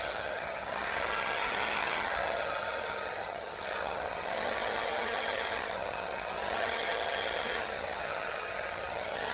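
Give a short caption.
Hand-held hair dryer blowing steadily, used to push wet acrylic pour paint across a canvas.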